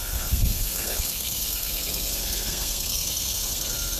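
Insects chirring in a steady high-pitched chorus, with faint short chirps recurring about once a second and a brief low thump about half a second in.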